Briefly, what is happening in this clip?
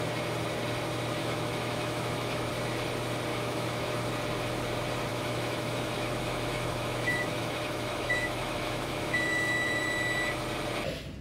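Microwave oven running as a plasma deposition reactor: a steady low electrical hum.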